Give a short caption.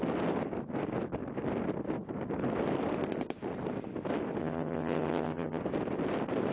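Wind buffeting the microphone, a loud, steady, flickering rumble.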